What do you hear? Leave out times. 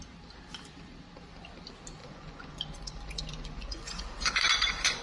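Fish sauce trickling from a bottle into a steel spoon, with scattered faint ticks.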